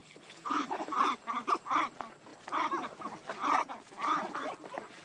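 Macaques calling: a string of about ten short, loud calls in quick, uneven succession.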